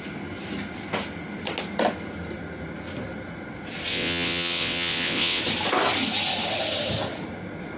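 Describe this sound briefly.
Kitchen handling noises: dishes and utensils clinking and knocking.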